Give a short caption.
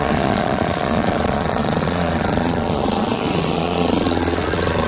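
Tecumseh 3.5 HP two-stroke engine of an MTD Yard Machines 21-inch single-stage snowblower running steadily while it clears powder snow, its engine note dipping and wavering briefly a few times as it takes on snow.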